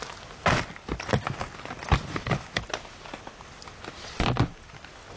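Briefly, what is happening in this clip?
Camping gear being handled: knocks and clicks on a hard plastic storage box, the nylon bag of a Helinox folding camp chair rustling as the chair is taken out, and its aluminium pole frame clacking.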